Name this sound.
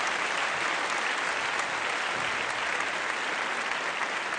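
applause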